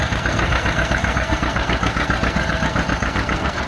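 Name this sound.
tractor engine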